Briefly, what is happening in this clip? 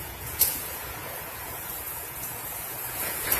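Storm wind gusting and heavy rain driving against a screened pool enclosure, a steady hiss that rises and falls with the gusts.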